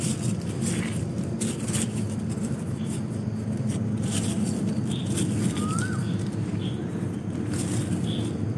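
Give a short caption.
Hands rubbing and scrunching a pile of small cut strips of notebook paper, crinkling them into curly gift filler: a dry, continuous crackling rustle made of many quick crinkles, over a steady low hum.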